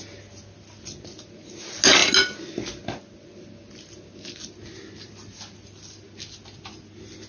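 Metal spoon clinking against a glass dish a few times in quick succession about one and a half seconds in, with two lighter knocks just after. Faint soft ticks follow as mashed potato is spread with the spoon.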